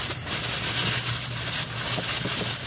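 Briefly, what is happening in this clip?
Plastic bag crinkling and rustling as it is handled over a diesel fuel filter housing to catch fuel while the housing is unscrewed by hand.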